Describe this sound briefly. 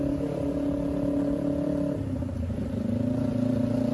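Custom Kawasaki Ninja 250 cafe racer's engine running steadily while riding along the road.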